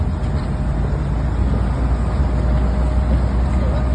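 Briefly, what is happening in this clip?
Steady low hum of the electric blower that keeps an inflatable slide inflated.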